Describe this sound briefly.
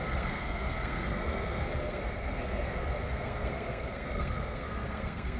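Onboard sound of a motorcycle riding at speed: wind rushing over the camera microphone over the engine's running.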